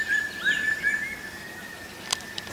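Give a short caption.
Wild birds calling.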